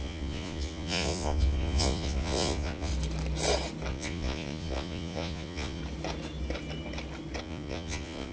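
Close-miked eating of spicy instant noodles: several short, wet slurps in the first few seconds, then quieter chewing and mouth sounds. A sharp click comes near the end, over a steady low hum.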